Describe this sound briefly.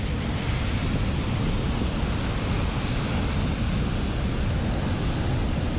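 Strong storm wind buffeting the microphone over the steady rush of Baltic Sea surf breaking on the shore.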